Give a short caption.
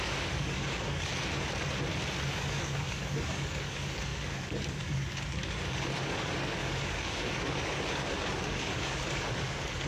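Heavy rain pouring onto a moving car's roof and windscreen, heard from inside the cabin as a steady hiss, with a steady low hum of the vehicle underneath.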